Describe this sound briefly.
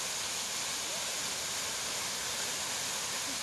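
Water cascading over a rocky waterfall, a steady loud rush of falling water.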